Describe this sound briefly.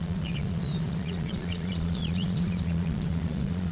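Small birds chirping in short, quick calls.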